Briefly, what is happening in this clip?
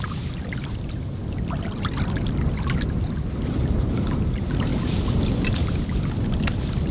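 Lake water lapping on a rocky shore over a steady low rumble, with splashing and gurgling as a bottle is dipped and filled at the water's edge.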